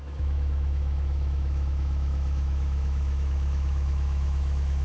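Diesel engine of a Mercedes MB 180D van idling steadily, a low even hum heard from inside the cab.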